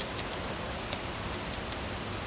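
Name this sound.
felting needle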